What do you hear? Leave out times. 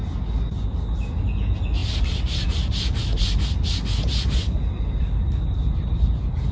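Detailing clay bar rubbed over lubricated car paint, with quick back-and-forth strokes.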